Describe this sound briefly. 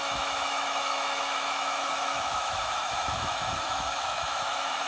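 CNC router spindle running with an engraving bit cutting into a wooden panel.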